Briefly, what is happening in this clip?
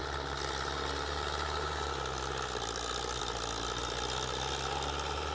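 Belarus tractor's diesel engine working hard under heavy load, pulling a fully loaded sugarcane trailer: a steady, low engine drone, with thick black exhaust smoke showing it near full load.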